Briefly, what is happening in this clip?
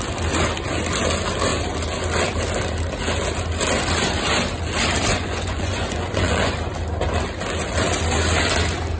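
Plastic courier mailer bag crinkling and rustling as it is handled, in irregular bursts, over a faint steady low hum.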